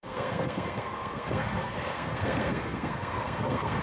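Express passenger train running at speed, heard from the open door or window of a moving coach: a loud, steady rumble of wheels on track with gusty wind on the microphone.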